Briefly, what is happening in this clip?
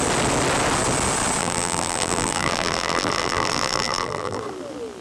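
Slow Stick RC plane's electric motor and propeller running under a steady rushing noise.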